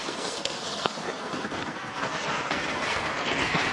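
Wind rushing over the microphone, with footsteps crunching on snow-covered ice as the person carrying the camera hurries across.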